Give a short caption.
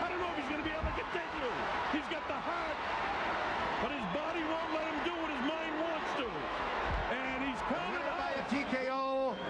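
Arena crowd cheering and shouting at a heavyweight knockout, many voices overlapping without a break, with a few dull thumps.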